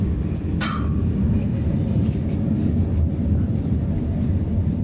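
Steady low rumble of the Mauritania Railway iron ore train's wagons rolling slowly on the rails, with a short sharp metallic noise about a second in.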